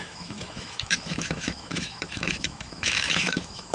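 Clicks and rattles of a Fly Wing FW450 RC helicopter's battery tray being pulled out of its frame by hand: a sharp click about a second in, then a cluster of clicks near the end.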